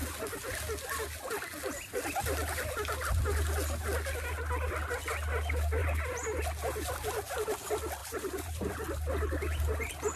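A herd of guinea pigs squeaking and chattering together, a dense run of short overlapping calls with no let-up. A steady low hum lies underneath.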